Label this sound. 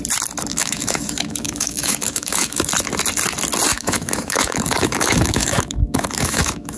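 foil wrapper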